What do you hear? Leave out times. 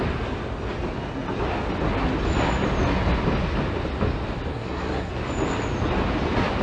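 HO scale model freight train rolling past, a steady rumble and clatter of wheels on the track.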